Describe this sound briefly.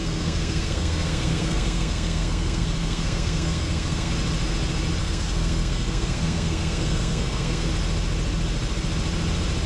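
Helicopter in flight: a steady rotor and turbine drone with a constant high whine.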